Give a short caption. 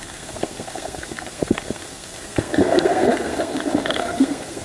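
Muffled underwater sound recorded through an SJCAM4000 action camera's waterproof housing: scattered clicks and knocks.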